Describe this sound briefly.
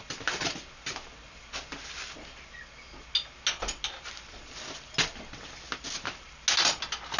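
Metal bar clamps clinking and clanking as they are handled at a wall rack of clamps: scattered sharp knocks.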